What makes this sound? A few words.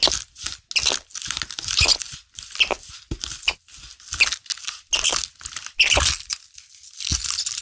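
animals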